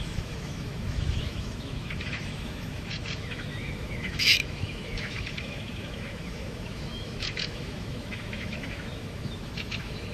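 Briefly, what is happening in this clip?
Songbirds chirping and singing, many short calls throughout, over a steady low rumble.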